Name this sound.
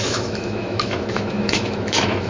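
spatula and pan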